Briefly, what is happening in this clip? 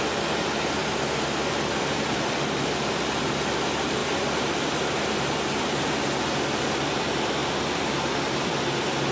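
Loud, steady cabin noise of a 1960s four-seat light airplane in flight: engine and propeller drone blended with rushing air.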